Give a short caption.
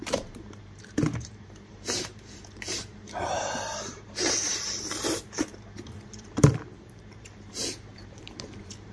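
Hands pulling meat and cartilage off a cooked sheep's head, with a scattered series of sharp cracks and clicks of bone, wet tearing and chewing sounds.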